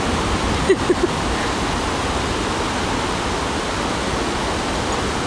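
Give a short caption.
Ocean surf breaking and washing up the sand in a steady rush.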